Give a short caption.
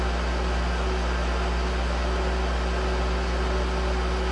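A 1983 Monarch 10EE lathe running steadily at about 1200 rpm, a constant low hum with a few steady tones, while a center drill held in the tailstock is fed into the work.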